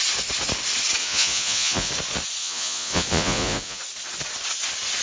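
Compressed-air blow gun on an air-compressor hose blasting a loud, continuous hiss over a bolt-action rifle bolt, blowing out solvent and carbon residue after cleaning.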